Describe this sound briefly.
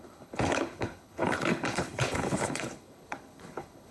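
Kitchen handling sounds: a fridge door opening and food packages being taken out and set down on a hard kitchen bench, a series of separate knocks and thunks with bits of rustling in between.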